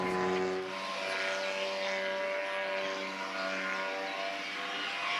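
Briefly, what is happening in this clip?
Radio-controlled aerobatic model airplane's combustion engine and propeller running at high power, its note rising and falling through the manoeuvres.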